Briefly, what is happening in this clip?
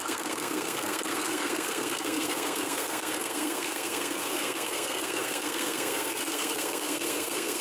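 Hundreds of glass marbles rolling down a long chute and clattering into a plastic tub in a continuous stream, with a steady rumble under the clicking.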